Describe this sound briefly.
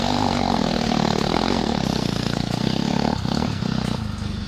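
Bajaj Pulsar NS200's single-cylinder engine pulling the motorcycle along a rocky trail.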